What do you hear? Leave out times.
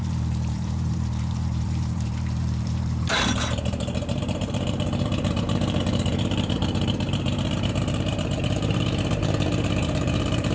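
2001 Mercury 50 hp two-stroke outboard running steadily with its lower unit in a water test tank.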